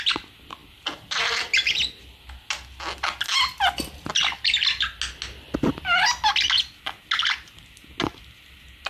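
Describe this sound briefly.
Budgerigars chirping and chattering in quick, high-pitched bursts.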